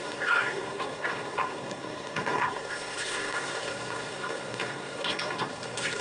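Beaten eggs frying faintly in a metal wok, with a metal spatula scraping and tapping against the wok now and then as the omelette is pushed and cut.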